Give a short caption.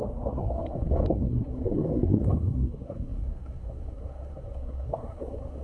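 Muffled underwater sound of water moving and gurgling around the camera.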